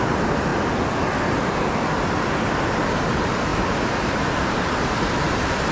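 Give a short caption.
Steady rush of ocean surf breaking on a beach, with wind noise.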